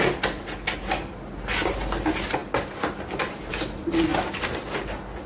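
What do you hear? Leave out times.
Cardboard tripod box being opened and handled: a run of rustles, scrapes and short knocks of cardboard and packing.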